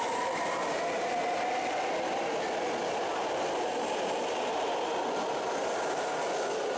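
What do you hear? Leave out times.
BART train running past the platform as it pulls away: a steady rumble of wheels on rail with a whine that slowly falls in pitch.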